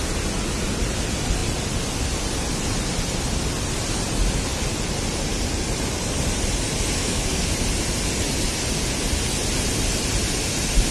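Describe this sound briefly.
Flash-flood torrent after a cloudburst: muddy water rushing and churning in a swollen mountain stream, a steady dense roar. A few brief low thumps stand out over it.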